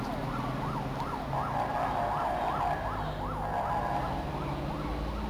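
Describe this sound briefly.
Police car siren.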